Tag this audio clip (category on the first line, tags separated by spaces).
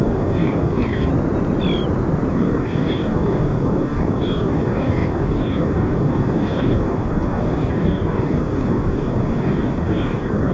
Soundscapes > Nature
field-recording estuary shore-birds